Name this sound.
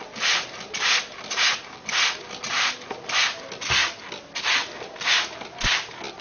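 spray bottle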